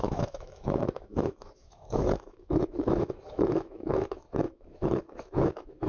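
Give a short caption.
Chunks of ice being bitten and chewed close to the microphone.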